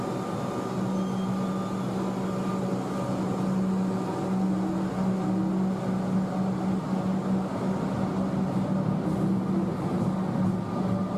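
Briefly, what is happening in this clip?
Suburban electric train in an underground station.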